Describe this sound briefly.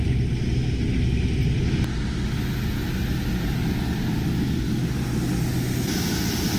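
A combine harvester's engine and machinery run steadily, first heard inside its cab.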